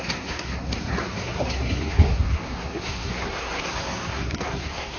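Steady noise of running, trickling water with a low rumble underneath and a brief low bump about two seconds in. No penguin calls stand out.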